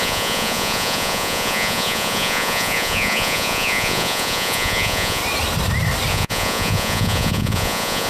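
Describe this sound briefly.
Countryside ambience: distant small birds chirping and trilling on and off over a steady hiss.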